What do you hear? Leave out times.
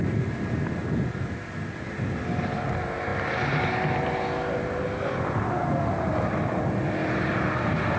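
Subaru RX Turbo rally car's turbocharged flat-four engine at speed on a gravel stage.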